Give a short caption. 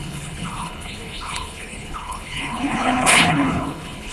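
A cow mooing in the background.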